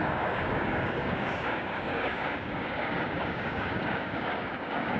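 Canadair CT-114 Tutor jet trainers flying past in formation, their single turbojet engines giving a steady rush of jet noise with a faint high whine.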